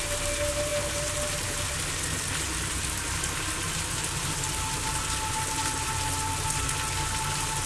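Steady rain ambience, an even hiss of falling rain. Under it are faint held tones that shift to new pitches about two and four seconds in.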